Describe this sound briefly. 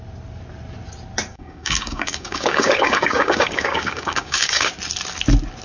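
Shredded cabbage being tossed and handled in a ceramic bowl: crisp rustling and crunching in two bursts, with a run of sharp clicks and taps against the dishes in between and one louder knock late on.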